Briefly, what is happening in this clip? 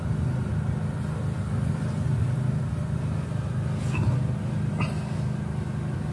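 Steady low mechanical hum, like a running motor, with a few faint clicks over it.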